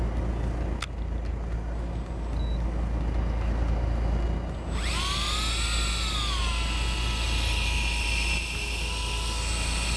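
Electric fishing reel's motor whining as it winds in line under load from a bent rod. It starts about four and a half seconds in, rises in pitch, then sags and settles to a steady whine. A boat engine hums low underneath throughout.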